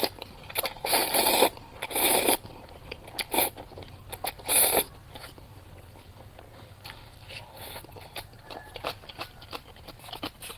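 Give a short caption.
Close-miked eating of instant cup ramen noodles: chewing and small wet mouth clicks throughout.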